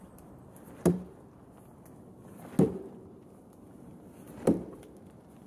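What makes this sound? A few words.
thrown blade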